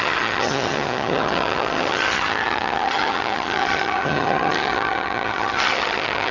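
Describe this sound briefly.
Ice hockey play in a rink: the puck and players thudding against the boards and sticks clacking, several sharp knocks over a busy din with players calling out.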